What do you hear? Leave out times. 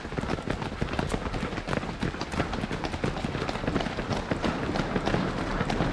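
Running footsteps of several marathon runners on an asphalt road: a quick, steady patter of shoe strikes, with the camera-wearer's own footfalls jolting close to the microphone.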